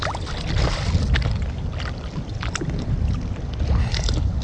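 Wind rumbling on the microphone and water slapping against an inflatable boat's hull, with scattered small clicks and taps from hands handling a caught flatfish and its tackle.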